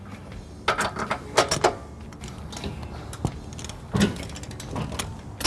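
Ratchet wrench with a 19 mm socket clicking in several short runs as it tightens the carriage bolts of a weight-distribution hitch bracket.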